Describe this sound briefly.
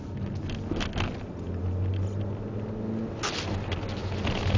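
Ford Puma 1.7 VCT four-cylinder engine running steadily, heard from inside the cabin.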